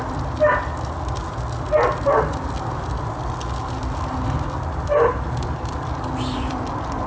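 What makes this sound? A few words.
dog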